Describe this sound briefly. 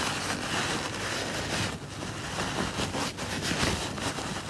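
Scraping and rubbing against the paint pans of a vintage tin watercolour box.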